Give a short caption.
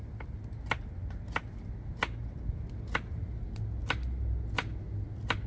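Knife chopping seasoning vegetables such as bell pepper.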